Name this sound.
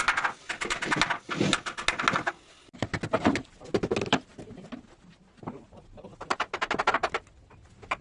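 power planer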